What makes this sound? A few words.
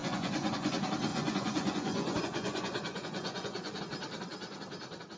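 train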